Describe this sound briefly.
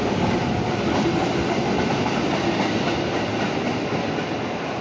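Electric commuter train running past at close range as it pulls out and picks up speed.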